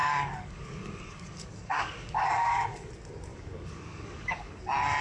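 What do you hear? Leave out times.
Domestic white geese honking repeatedly.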